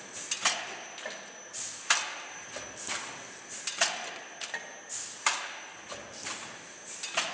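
Automatic blister packing machine running through its cycle: a regular mechanical clacking about once a second, with lighter ticks between and now and then a short hiss.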